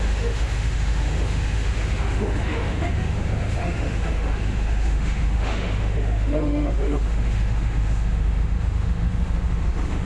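A loud, steady low rumble, with people talking around it at times.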